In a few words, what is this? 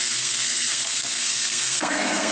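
blender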